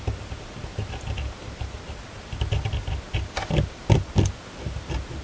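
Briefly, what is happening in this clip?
Ballpoint pen drawing on paper: irregular scratchy strokes and small clicks, with soft low bumps of the hand and paper against the desk.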